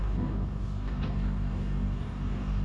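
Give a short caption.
Excavator diesel engine running steadily while a ripper tooth works rocky ground.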